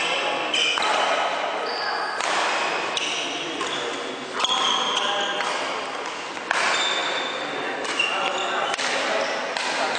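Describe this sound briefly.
Badminton being played in a large hall that echoes: repeated sharp racket hits on the shuttlecock, sneakers squeaking on the wooden court floor, and voices in the background.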